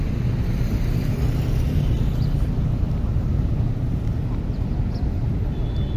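Steady low rumble of outdoor city background noise, with no distinct event standing out.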